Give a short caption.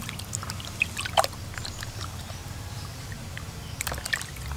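Water splashing and dripping as hands rinse cow brains in a plastic basin of water.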